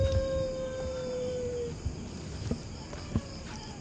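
A single long, steady call held for about two seconds, its pitch dipping slightly as it ends, over the constant chirring of crickets.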